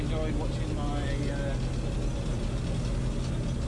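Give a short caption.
Combine harvester running steadily, heard from inside the cab as a constant low engine hum.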